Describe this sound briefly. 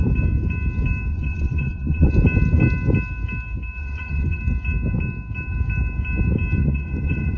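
Wind buffeting the microphone in gusts over the low rumble of an approaching Norfolk Southern diesel locomotive.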